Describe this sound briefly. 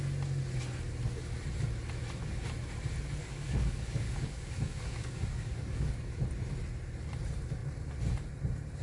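Car engine and tyres on a rough dirt road, heard from inside the cabin: a steady low rumble.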